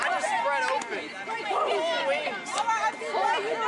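Crowd of teenagers chattering, many voices talking and calling out over one another.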